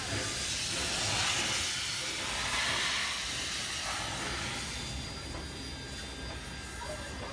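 NSW 32 class 4-6-0 steam locomotive 3265 moving past, steam hissing from its open cylinder drain cocks, with the hiss strongest in the first few seconds and easing as its carriages roll by with a low rumble.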